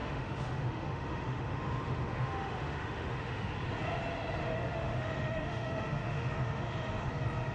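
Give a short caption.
Dubai Metro train running: a steady low rumble with a few faint whining tones that come and go.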